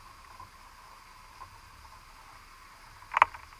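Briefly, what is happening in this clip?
Underwater recording from a camera housing inside a cod/crab pot: a steady faint hiss with scattered sharp clicks and taps, a few single ones.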